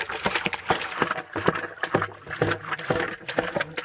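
Grapes being crushed and squeezed by hand in pots: a fast, irregular run of squelches, clicks and knocks.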